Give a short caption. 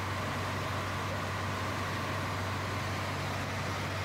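Light seaplane's piston engine and propeller running steadily with a deep hum, heard from the cockpit over a continuous rush of wind.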